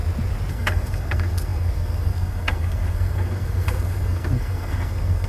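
Scattered light clicks and taps, several over a few seconds, over a steady low rumble and a faint steady high tone.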